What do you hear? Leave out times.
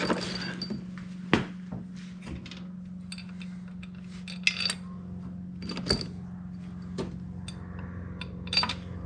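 Metal bolts clinking and scraping as they are handled and started by hand into a snowmobile's cylinder head: a dozen or so short, sharp clinks at irregular intervals. A steady low hum runs underneath.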